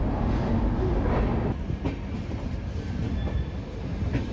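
Passenger express train rolling out of the station at low speed, heard from the coach: a steady rumble of the running gear with wheels knocking now and then over rail joints and points.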